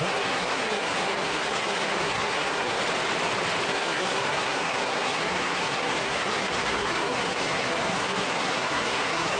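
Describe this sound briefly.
Shallow river rapids rushing steadily over and between rocks and boulders: an even, unbroken rush of whitewater.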